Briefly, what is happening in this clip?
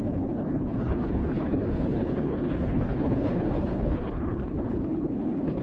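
Kumba, a Bolliger & Mabillard steel looping roller coaster, heard from aboard the train mid-ride: a loud, steady rush of wind over the camera and the rumble of the train on the track.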